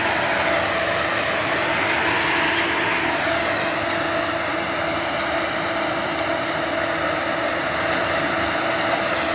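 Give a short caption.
Case IH sugarcane harvester cutting standing cane, with the tractor running alongside it: a steady engine drone with a constant hum.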